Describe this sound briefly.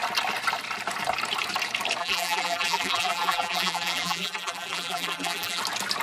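Water running and trickling steadily in an aquaponics grow bed around a PVC bell siphon, as the water level nears the top of the standpipe.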